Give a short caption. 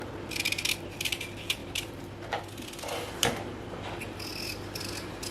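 Small paring knife slicing and shaving the green skin off watermelon rind.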